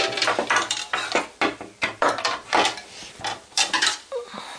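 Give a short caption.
Rods of a soft enclosure's frame being pushed into their corner connectors and knocked against a wooden workbench: scattered clicks, knocks and scraping rattles.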